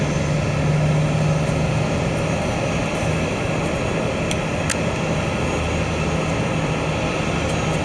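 Airbus A320-family airliner's jet engines running at idle while it taxis, a steady hum over a noisy hiss. A single sharp click about four and a half seconds in.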